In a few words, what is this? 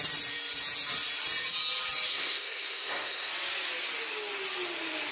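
angle grinder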